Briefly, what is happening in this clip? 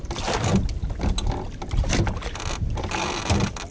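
Wind buffeting the microphone over water sloshing against a small boat's hull, an uneven low rumble that swells and fades, with scattered sharp clicks and knocks.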